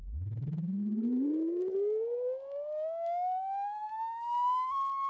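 A siren tone winding up from a low hum to a high pitch over about five seconds, then holding one steady high note.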